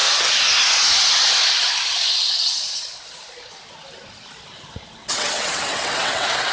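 Electric model train running on track close by: a steady rolling rush of wheels and motor. It fades about three seconds in and comes back suddenly near the end.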